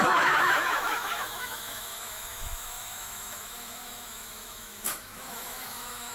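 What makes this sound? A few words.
drone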